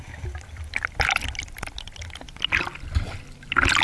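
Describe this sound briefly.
Water splashing and gurgling around a diver's camera as it goes under and breaks the surface, in a few short bursts.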